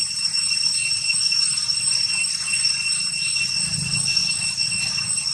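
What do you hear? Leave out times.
Cicadas buzzing steadily in a high, shrill chorus with a fast, even pulse.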